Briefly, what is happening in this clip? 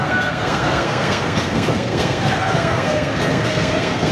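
Intermodal freight train of pocket wagons carrying semi-trailers rolling past, its wheels clattering steadily over the rail joints. Wavering high wheel squeals come and go over the run, most of them in the first two-thirds.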